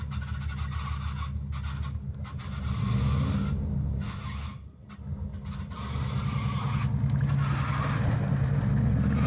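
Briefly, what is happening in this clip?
Four-wheel-drive truck's engine running under load and revving in surges as it crawls through a deep mud hole, its tyres churning mud and water.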